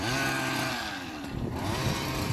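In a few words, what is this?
RC car engine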